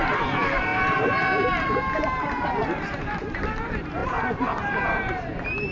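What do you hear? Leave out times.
Several voices from an Australian rules football crowd and players shouting and calling out over one another, many of them long drawn-out calls, over steady outdoor background noise.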